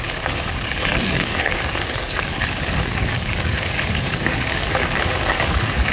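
Mountain bike tyres rolling over a loose gravel road: a steady crackling hiss with scattered small ticks from stones under the tyres.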